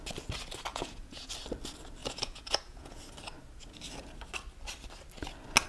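Stiff cardstock pieces being folded and handled by hand: faint, irregular rustles and crisp clicks of the paper, with one sharper click near the end.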